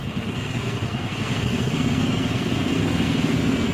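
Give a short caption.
A group of motorcycles running together and pulling away.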